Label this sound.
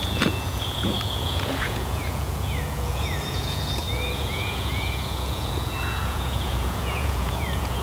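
birds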